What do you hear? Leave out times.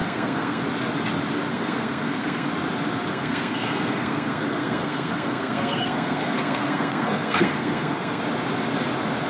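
Inside a SEPTA Kawasaki light-rail trolley car standing at an underground station: a steady hum from the car's ventilation and equipment, with a few short high beeps and several sharp clicks.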